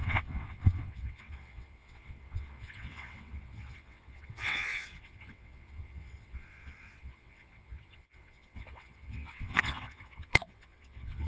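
Water lapping and sloshing right at the microphone, with a low, uneven rumble. There is a brief splash-like rush about four seconds in and two sharp knocks near the end.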